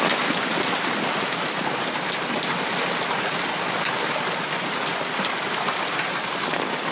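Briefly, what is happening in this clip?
Heavy rain falling steadily: a constant hiss with many sharp ticks of single drops hitting close by.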